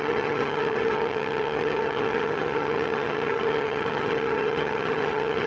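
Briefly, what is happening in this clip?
Marine travel lift running while hauling a boat out of the water: a steady engine hum with a constant whine that does not change.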